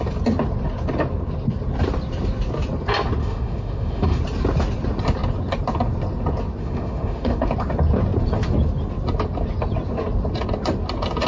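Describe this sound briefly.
Irregular light clicks and knocks of hands working at a panel-mounted battery monitor, pressing its buttons and handling the unit.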